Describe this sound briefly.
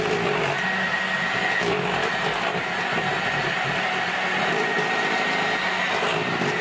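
Bosch electric hand mixer running steadily, its beaters whipping thick, glossy Swiss meringue (egg whites and sugar) in a small stainless-steel saucepan. The meringue is being whipped off the heat until it cools.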